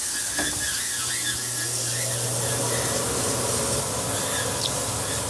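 Jewellery steam cleaner jetting a steady hiss over a freshly polished ruby earring, washing off leftover polishing compound, with a low hum joining about half a second in.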